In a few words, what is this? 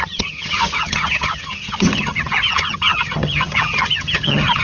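chickens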